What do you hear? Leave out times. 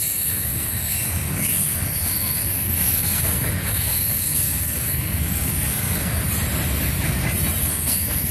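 Freight train of covered hopper cars rolling past close by: a steady low rumble of steel wheels on the rails.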